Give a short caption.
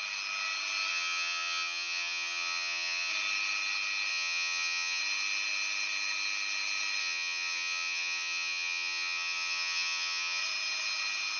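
Rotary tool mounted as the spindle of a mostly printed CNC router, running at high speed with a steady whine as its bit mills green foam board.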